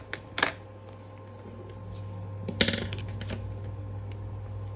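Coloured pencil scratching briefly on sketchbook paper, then a few light clicks and a sharper knock about two and a half seconds in as pencils are handled, over a steady low hum.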